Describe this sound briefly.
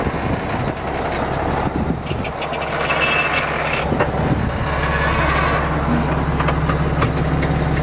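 Mack E7-350 inline-six diesel engine idling steadily, heard from inside the truck's cab.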